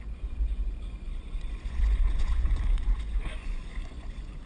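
Wind rumbling and buffeting on the camera's microphone, loudest from about two to three and a half seconds in, with water splashing around a small boat and a few sharp clicks near the end.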